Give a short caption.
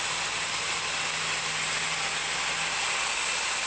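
Large band sawmill running, its band blade cutting lengthwise through a big mahogany log: a steady, loud mechanical drone with a high hiss.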